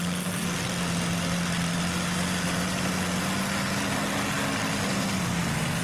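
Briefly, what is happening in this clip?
Home-built mud truck's engine running hard at high, steady revs as it churns through a mud pit.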